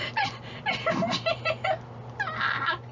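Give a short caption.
Plastic bubble wrap being squeezed and twisted in the hands.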